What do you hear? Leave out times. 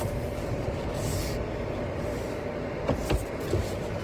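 Car cabin noise while driving.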